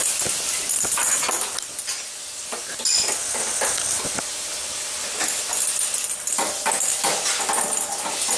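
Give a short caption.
A ferret scuffling and playing with a ball on the floor of its wire cage: irregular light knocks, taps and scratching of the ball and paws against the cage tray and bars.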